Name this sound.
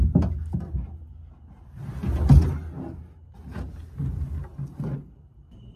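deer carcass handling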